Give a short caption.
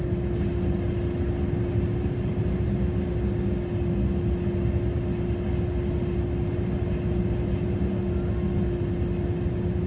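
Steady running noise inside a moving regional passenger train: a low rumble with one constant droning tone that holds unchanged.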